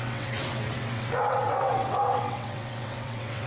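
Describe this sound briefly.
Electric pet clipper running with a steady hum while shaving a matted Manx cat.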